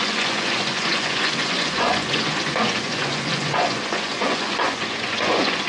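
Sliced onion sizzling in hot oil with garlic and cumin as it is lightly sautéed and stirred, the utensil knocking against the pan about once a second from midway on.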